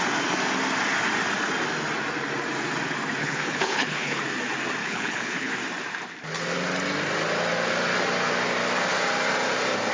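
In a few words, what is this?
car engine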